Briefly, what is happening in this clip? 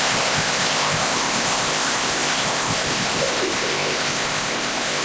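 Small waterfall splashing down over rocks: a steady rush of falling water.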